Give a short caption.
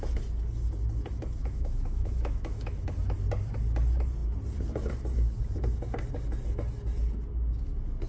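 Cloth rubbing across the glass back of an iPhone 15, wiping it clean in many short, irregular strokes over a steady low hum.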